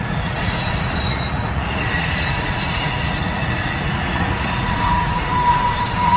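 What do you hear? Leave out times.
Diesel freight locomotive's air horn: one long blast of several steady tones together.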